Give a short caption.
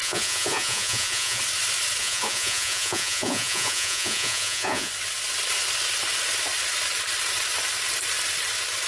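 Chicken, onion and bell pepper sizzling in a nonstick frying pan as a wooden spatula stirs them, with steady frying hiss and irregular sharp knocks and scrapes of the spatula against the pan.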